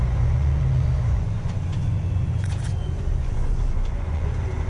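Freightliner semi truck's diesel engine running at low speed as it rolls forward, heard from inside the cab; the engine note changes about one and a half seconds in. A few light clicks and rattles.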